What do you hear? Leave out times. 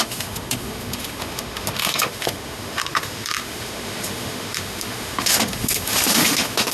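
Irregular clicks and clatter of a push reel mower's plastic wheel, hub cap and small metal drive parts being pulled off and set down on a glass tabletop.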